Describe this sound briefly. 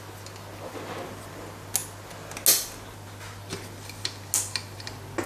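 Tool work on a bike's disc brake caliper mount: a string of sharp clicks and knocks.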